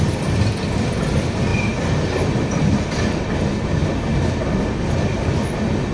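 Passenger train coaches running along the track, a steady low running noise of wheels on rails heard from aboard the moving Pushpak Express.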